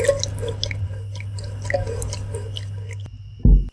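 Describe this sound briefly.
Spoon stirring a frothy milk mixture in a glass jug over a low steady hum.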